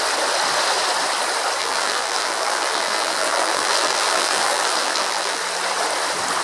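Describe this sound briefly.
A steady, even rushing hiss that does not change throughout.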